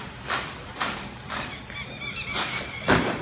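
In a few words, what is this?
marching boots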